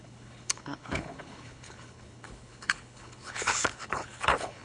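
Pages of a hardcover picture book being handled and turned: a few soft taps, then a short burst of paper rustling and knocks about three and a half seconds in, over a faint steady hum.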